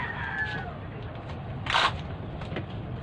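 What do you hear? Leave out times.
Packing tape pulled off the roll in two short, sharp rips.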